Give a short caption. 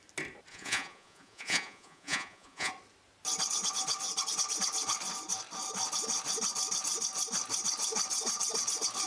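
A steel scriber scratches a few short marks on a mild steel bar.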